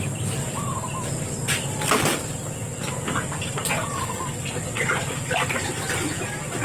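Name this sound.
rooster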